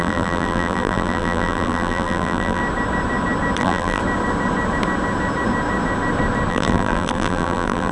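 Z50000 Francilien suburban train at a standstill, its door-closing warning sounding as a pulsing beep over a steady hum. The beeping stops about six and a half seconds in, followed by a few clunks as the sliding doors shut and lock.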